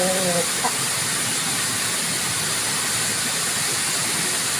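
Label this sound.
chicken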